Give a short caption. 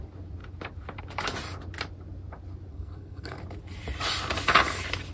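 A large sheet of origami paper being folded on a cutting mat: rustling and sliding in a few bursts, with sharp crinkles as the fold is creased and smoothed flat by hand.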